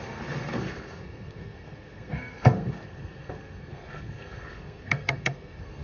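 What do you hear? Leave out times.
Cookware being moved about on a metal wood-stove top.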